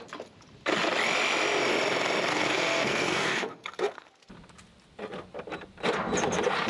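DeWalt cordless reciprocating saw with a metal-cutting blade sawing through the heavy nails that hold an old metal gutter, in two runs of about three seconds each with a steady high motor whine. Knocks and clicks of the saw and metal sound in the pause between the cuts.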